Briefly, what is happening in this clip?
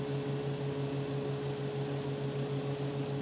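Twin Pratt & Whitney Canada PT6A turboprops of a C-145A Combat Coyote, heard from inside the cockpit, run as a steady drone with an even, rhythmic throb during the landing approach.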